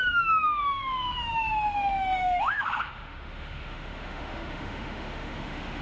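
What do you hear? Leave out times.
Ambulance siren wailing: one slow rise and fall.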